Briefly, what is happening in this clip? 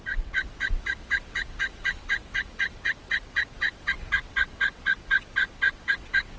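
Turkey yelping.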